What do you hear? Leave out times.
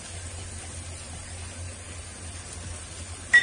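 Oil and spice paste sizzling steadily in a frying pan with yogurt just added.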